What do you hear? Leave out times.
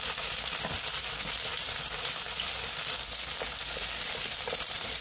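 Starch-coated soft tofu gimbap rounds shallow-frying in oil: a quiet, even sizzle with fine crackling that slowly grows louder as the oil heats, with a few faint ticks.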